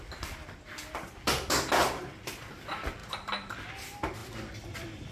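Three sharp knocks in quick succession about a second and a half to one and a half seconds in, then a few lighter clicks, over quiet room tone.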